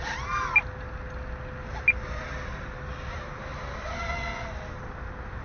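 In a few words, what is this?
quadcopter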